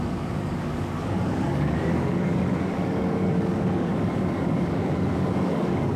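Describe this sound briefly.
Diesel engine of a Vögele Super 1800-2 crawler asphalt paver running steadily.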